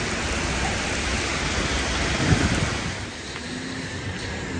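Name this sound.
rain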